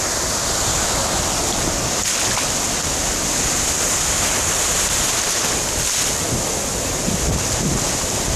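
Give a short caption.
Ocean surf washing in the shallows, with wind buffeting the microphone.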